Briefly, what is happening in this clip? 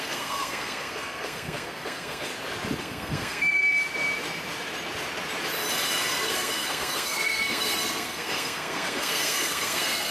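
Trains running over rail tracks, their wheels squealing in thin high tones that come and go over a steady rumble.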